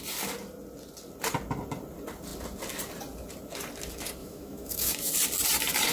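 Kitchen knife cutting through crisp raw napa cabbage leaves in a stainless steel bowl: a couple of faint crunches about one and a half seconds in, then a denser run of crisp cutting and leaf-crackling in the second half.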